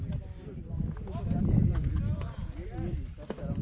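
Indistinct chatter of several overlapping voices over a steady low rumble, with scattered sharp clicks.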